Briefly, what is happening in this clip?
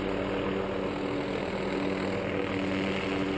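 Light helicopter flying a sock line: steady engine and rotor sound with a constant hum, growing gradually louder as it approaches.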